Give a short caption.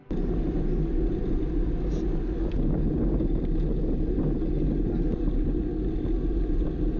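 Wind buffeting and rolling road noise on a road bike's handlebar-mounted camera while riding.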